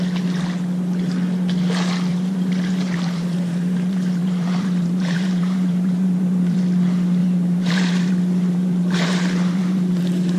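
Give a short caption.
A motorboat engine droning steadily across the water.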